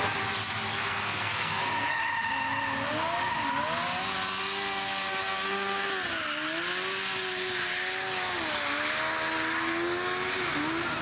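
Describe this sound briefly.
Small 660 cc kei-car engines revving up and down, over and over, as the cars drift sideways through a tight corner, with tyres squealing and skidding on the asphalt.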